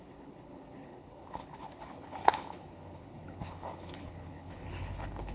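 Hardcover picture book being handled and a page turned: soft paper rustles and a few light taps, with one sharp click about two seconds in and a low handling rumble near the end.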